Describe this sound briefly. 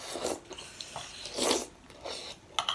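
Close-up eating sounds of momo dumplings: biting and chewing in irregular bursts.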